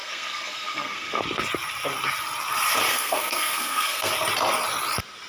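A metal ladle stirs and scrapes frying masala in a metal kadhai, knocking against the pan several times over a sizzle. It stops abruptly about four and a half seconds in.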